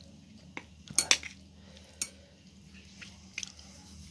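Stainless steel chopsticks clicking against a ceramic bowl a few times while stirring saucy instant noodles. The two loudest clicks come a little over a second in.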